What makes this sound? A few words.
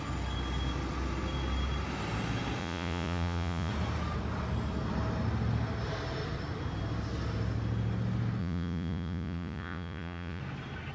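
fire engine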